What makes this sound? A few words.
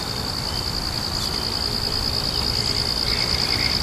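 insect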